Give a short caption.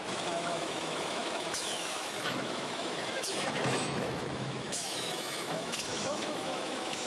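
A drop-style case-packing machine and its conveyors running with steady machine noise.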